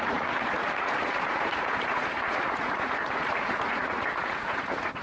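Audience applauding after a speech, dying away toward the end.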